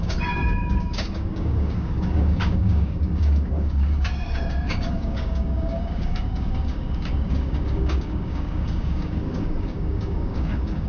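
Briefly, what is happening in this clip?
Siemens Combino tram running on its rails, heard from the driver's cab: a steady low rumble with scattered clicks from the wheels.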